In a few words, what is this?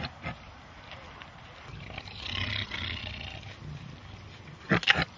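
tiger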